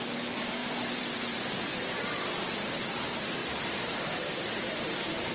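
Steady rushing hiss of hundreds of die-cast toy cars rolling down the tracks of the Metropolis II kinetic sculpture while conveyor lifts carry more cars up, with a steady hum that drops out about one and a half seconds in.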